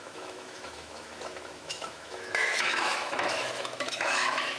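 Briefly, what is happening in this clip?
Paneer cubes slid off a steel plate into boiling gravy in a stainless steel pot, with metal clinks of plate against pot rim.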